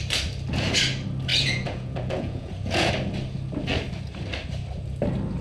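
Footsteps crunching and scuffing over rubble and broken boards, with gear rustling, heard through a camera-cased GoPro microphone. A low steady hum runs underneath.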